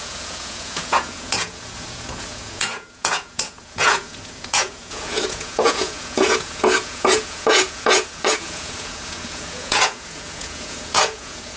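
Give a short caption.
Soy sauce and mirin poured into a hot nonstick frying pan, sizzling steadily. After a cut, onions and kimchi are stirred in the bubbling sauce, with utensils clicking and scraping against the pan in quick runs of sharp taps over a soft sizzle.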